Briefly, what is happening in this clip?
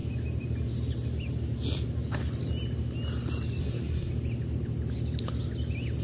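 Night-time forest chorus: a steady, high, pulsing insect trill with a lower chirping call that wavers in pitch, and a few faint clicks.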